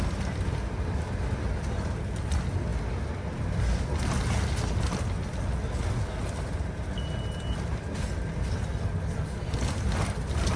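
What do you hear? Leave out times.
Cabin noise of a Scania K230UB OmniLink bus on the move: a steady low rumble from its five-cylinder diesel engine, with road noise and rattles.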